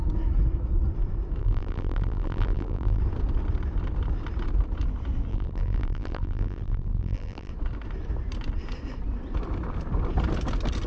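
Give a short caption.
Fat-tyre e-bike ridden over a sandy dirt trail, heard from the bike: a steady low rumble of riding noise with frequent rattling clicks. The rattle on this bike comes mostly from the chain hitting the frame, which has no chainstay protector or clutch derailleur.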